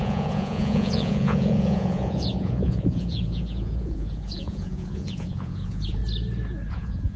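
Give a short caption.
Pigeons cooing low and steadily, with many short, high chirps from small birds scattered throughout.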